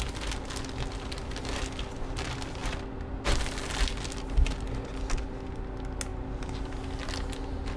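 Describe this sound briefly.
Plastic wrapping crinkling in scattered bursts as it is handled, over a steady low hum.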